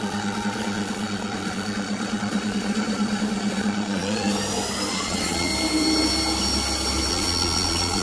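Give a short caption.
Metal lathe's motor and spindle running with a steady whine.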